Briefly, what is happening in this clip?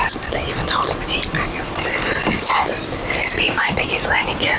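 People whispering and talking in low voices, in short broken snatches.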